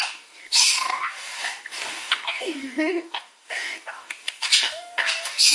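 Young red-lored (yellow-cheeked) amazon parrot squawking and chattering during rough play: a string of short harsh squawks mixed with calls that slide up and down in pitch.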